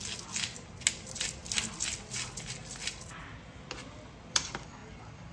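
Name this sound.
simmering pot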